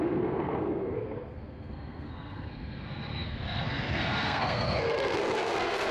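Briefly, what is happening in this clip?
Loud jet noise from the Lockheed Martin F-35A Lightning II's single F135 afterburning turbofan through a display pass, running in afterburner.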